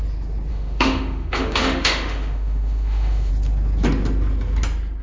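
Keys rattling and clicking in a door lock and a wooden front door being unlocked and opened, several sharp clicks and knocks over a steady low rumble.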